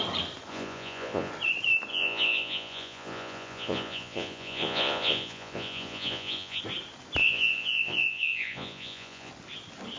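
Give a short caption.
Songbirds chirping.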